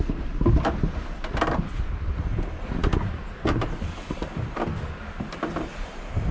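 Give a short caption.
Footsteps on wooden deck boards.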